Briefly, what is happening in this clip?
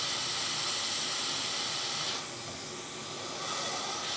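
Hot air rework station blowing a steady airflow hiss while reflowing the solder under a chip on a laptop motherboard.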